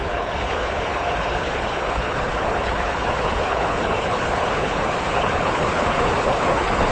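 E257 series electric train running along the track: a steady rolling rumble and hiss from its wheels on the rails.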